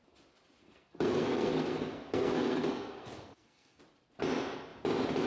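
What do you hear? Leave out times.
Integrated dishwasher being shoved and shifted in its under-worktop gap.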